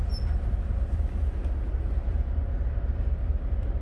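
Steady low rumble of a Freshwater class ferry's diesel engines and hull, heard from inside the passenger deck while the ferry is underway.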